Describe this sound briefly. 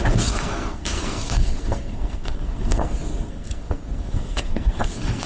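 Paper rustling and flicking as the pages of an instruction manual are turned and handled, in irregular soft snaps.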